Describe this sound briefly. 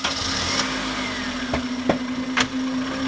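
A car engine starting, with a few sharp clicks.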